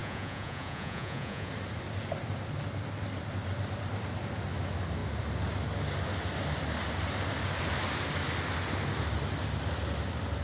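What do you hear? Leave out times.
River water surging and splashing against a stone quay wall and steps, stirred up by the wake and return current of a passing inland cargo barge. It grows steadily louder, with two stronger swells of rushing and splashing.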